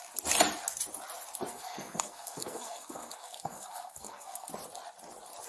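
Footsteps and the rustle and knock of clothing and gear against a body-worn camera as an officer walks through a house, a string of short irregular knocks with a sharper one about half a second in.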